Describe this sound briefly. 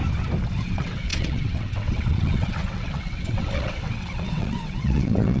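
Wind buffeting the microphone on a small boat at sea, with waves slapping against the hull and a couple of sharp knocks.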